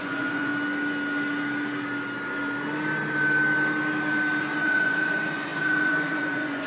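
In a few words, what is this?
vacuum cleaner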